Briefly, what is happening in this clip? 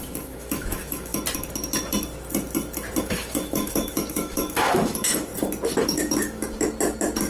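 Fork whisking egg white in a porcelain teacup, the metal tines clicking rapidly against the cup.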